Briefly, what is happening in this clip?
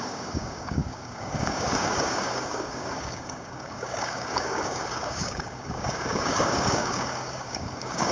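Small waves lapping at the lakeshore.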